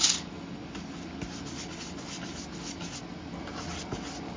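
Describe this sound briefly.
A brush rubbing and dabbing water-based dye stain onto bare birch wood, with scuffing and handling noises from gloved hands.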